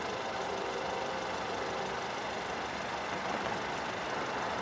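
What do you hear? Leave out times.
Diesel freight locomotive approaching from a distance.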